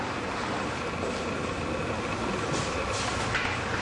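Steady, loud room noise from an office signing table, with two short rustles of paper near the end as the signed documents are handled.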